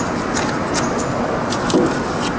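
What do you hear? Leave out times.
Light clicks, scrapes and taps of a small black-powder serpentine pistol being handled on a wooden table.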